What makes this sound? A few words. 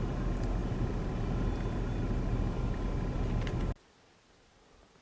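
car interior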